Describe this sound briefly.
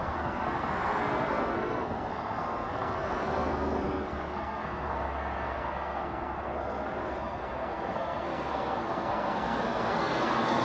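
Road traffic: lorries and cars passing at speed, their tyre noise swelling and easing as each goes by, with the low drone of heavy truck engines at times.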